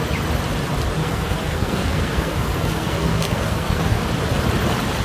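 Wind on the microphone: a steady low rumble of outdoor noise, with a few faint ticks.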